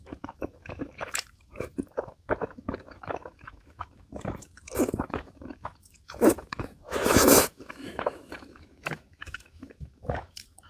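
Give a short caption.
Mukbang eating sounds: dense chewing and biting of jjajangmyeon noodles and side dishes.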